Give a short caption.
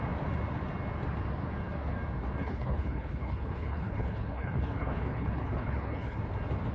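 Two EMD SD40-3 diesel locomotives, with 16-cylinder two-stroke engines, approaching slowly, heard as a steady low rumble.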